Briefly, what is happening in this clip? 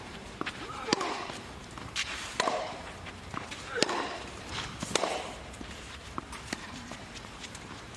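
Tennis rally on a clay court.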